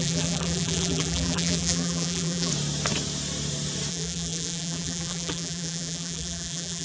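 A motor vehicle's engine running steadily with a low hum, slowly fading away. A few faint clicks sound over it.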